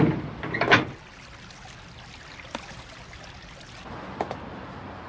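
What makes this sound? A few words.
door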